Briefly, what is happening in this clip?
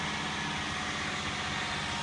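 Grove TMS 250A truck crane's diesel engine working the boom and hoist.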